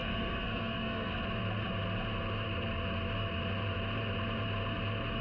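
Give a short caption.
Dirt late model race car's V8 engine heard from an in-car camera, running with a steady, unchanging drone and no revving.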